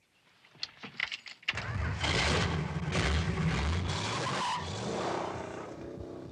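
A car's engine running as the car pulls up, with a loud rush of tyre noise on pavement for a few seconds, then the engine carries on running steadily.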